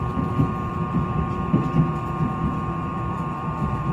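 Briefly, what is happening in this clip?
Inside a Meitetsu 2000-series μSKY electric train under way: steady rumble of wheels on the track with a constant hum, and a drive whine that slowly falls in pitch as the train loses speed.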